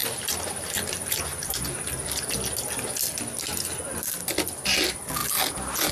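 Children eating pizza: close mouth sounds of chewing and lip-smacking, many small irregular clicks and smacks with a few short breaths.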